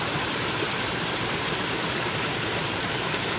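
Water from a small rock waterfall in a pond stream, rushing and splashing steadily over stones.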